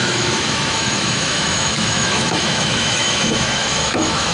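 Steady background drone with a few light clicks, and one sharper tap about four seconds in.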